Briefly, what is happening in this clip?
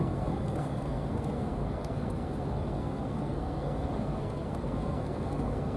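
An engine running steadily at idle, a constant low hum, with a few brief faint sounds over it.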